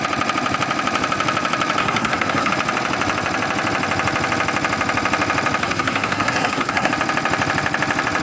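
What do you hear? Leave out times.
Hydraulic rock breaker on a Manitou backhoe loader hammering into a rock boulder: a rapid, steady pounding over the running diesel engine.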